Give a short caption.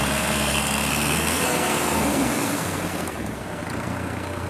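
Kubota tractor's diesel engine running steadily while it pulls a rotary tiller through a flooded rice paddy.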